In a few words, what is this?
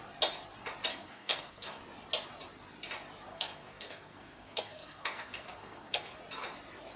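ticking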